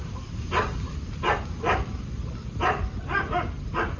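A dog barking in a string of short, sharp barks, about two a second, with a quick double bark near the end.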